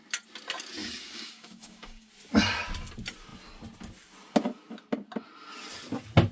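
Clicks and knocks of a hand caulking gun being squeezed and handled while sealant is run around a through-hull transducer fitting, with rustling of gloves and clothing. The loudest knocks come about two seconds in and again about six seconds in.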